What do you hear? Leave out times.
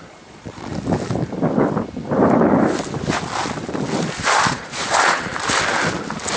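Footsteps walking through dry bog grass and low brush: an irregular run of rustling, crunching steps.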